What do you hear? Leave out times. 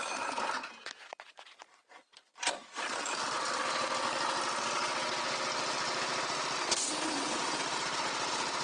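Small single-cylinder four-stroke go-kart engine, a 7 HP Thornado fitted with a new carburettor jet and a small exhaust.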